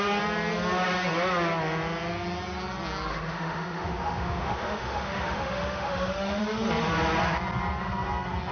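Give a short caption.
Several two-stroke underbone racing motorcycles cornering and passing, their engines revving up and down over one another.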